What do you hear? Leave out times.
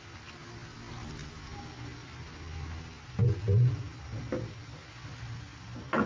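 Chicken simmering in a soy-sauce-and-Sprite sauce in a wok: a faint, steady sizzle, broken by a handful of short knocks and bumps.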